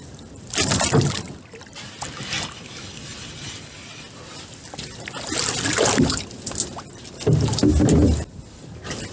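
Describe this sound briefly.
A wet fishing net being hauled over the side into a wooden boat: the mesh rustles and water trickles off it, with a few sharp knocks against the hull.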